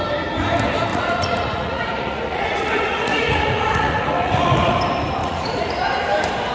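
A basketball bouncing on an indoor court amid overlapping voices of players and spectators calling out, with a few short high sneaker squeaks, all echoing in a large gym.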